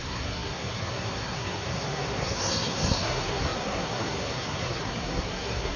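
Steady outdoor background noise with a fluctuating low rumble, and a short high two-note chirp about two and a half seconds in.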